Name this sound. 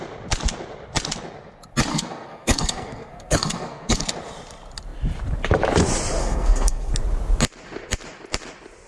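gunshot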